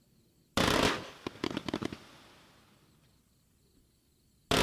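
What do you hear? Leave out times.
Wolff 'Something Different' 200-shot fan-shaped compound firework cake firing.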